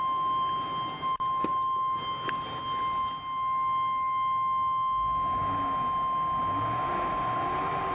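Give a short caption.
The 2002 Chevrolet Express van's dashboard warning buzzer sounding one steady, unbroken high tone in the cab.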